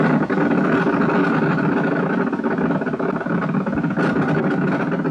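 Bats' ultrasonic cries converted into audible sound by Pierce's early ultrasonic detector and played through its horn loudspeaker: a loud, dense, rapid clicking buzz that comes in suddenly and holds steady.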